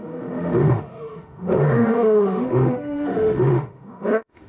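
Male lion roaring: a bout of long roars, each about a second, breaking into shorter, quicker grunts near the end.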